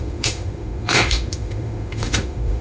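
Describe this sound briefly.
Slime being worked by hand.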